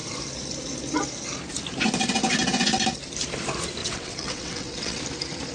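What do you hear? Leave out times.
Water running and splashing as a face is washed.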